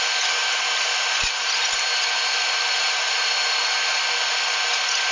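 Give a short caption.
Steady machinery and power-tool noise in a large assembly hall.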